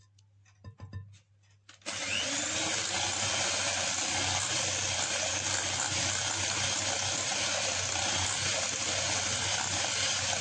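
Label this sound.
hand mixer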